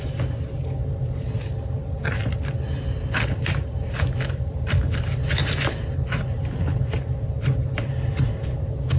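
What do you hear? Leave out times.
Paintbrush dabbed end-on onto paper to stipple paint dots: a series of irregular taps over a low steady hum.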